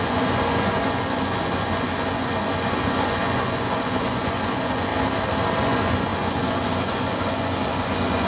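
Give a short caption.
CNC milling machine's spindle running steadily as a quarter-inch square end mill cuts a graphite electrode in a spiral, with a dust-extraction vacuum hissing alongside.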